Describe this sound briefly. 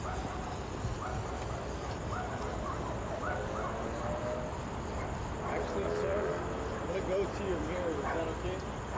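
Indistinct distant voices.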